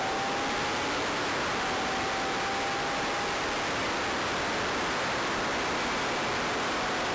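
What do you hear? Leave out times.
Loud, steady wind rush over the camera microphone of a motorcycle at speed.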